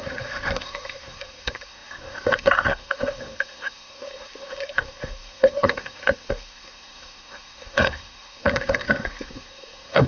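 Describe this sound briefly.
Underwater sound through a camera's waterproof housing.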